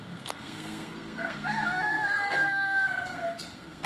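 A rooster crowing once: one long call of about two seconds, starting about one and a half seconds in, rising briefly, then held and trailing off. A single sharp click about half a second in.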